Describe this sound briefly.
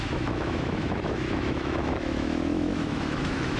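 Husqvarna FC 450's 450cc single-cylinder four-stroke engine running hard, revs rising and falling again and again as the bike is ridden around a motocross track.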